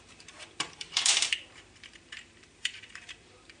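Small plastic clicks and a short scraping rattle as the sections of a plastic zigzag pencil magic box are handled and the pencil pieces are pulled out. One sharp click comes a little under a second in, the scrape just after, then a few lighter clicks.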